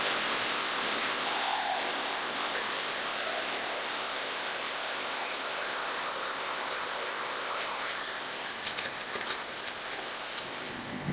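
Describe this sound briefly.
Heavy tropical downpour.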